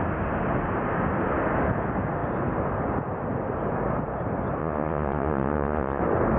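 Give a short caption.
Antonov An-124-100 Ruslan's four Progress D-18T turbofans at high thrust, heard from behind as the jet rolls away down the runway: a dense, steady jet noise with deep rumble.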